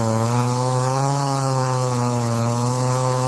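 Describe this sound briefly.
Supmix two-stroke chainsaw with a 48 mm big-bore cylinder kit (about 61.5 cc) running at full throttle through a thick log, cutting off a round. Its pitch dips briefly now and then as the chain loads up in the cut.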